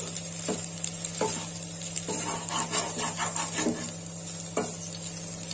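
A spatula stirring cooked macaroni and masala in a metal kadai, with scattered scrapes and knocks against the pan between about a half and four and a half seconds in, over a steady sizzle from the pan and a steady low hum.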